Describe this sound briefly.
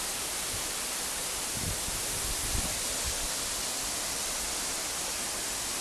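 Steady roar of a waterfall plunging into a rock pool, an even rushing hiss, with a few low bumps.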